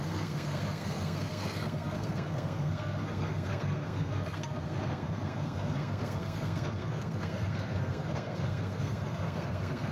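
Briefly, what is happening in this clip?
Steady loud drone of plant machinery running, a low hum with a faint steady whine over it, and a few brief rushing hisses.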